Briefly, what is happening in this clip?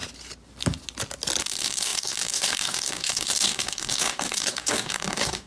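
Trading card pack wrapper being torn open and crinkled.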